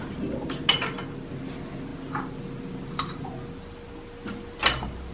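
Coffee cups being set down one at a time in a wire shelf basket: a handful of light clinks and taps, spread out with pauses between them.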